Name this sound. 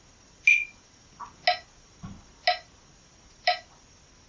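metronome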